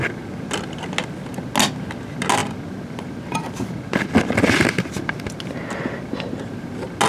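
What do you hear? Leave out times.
A string of sharp plastic clicks and taps as DVDs are pressed and lifted off the snap-in centre hubs of a plastic multi-disc case.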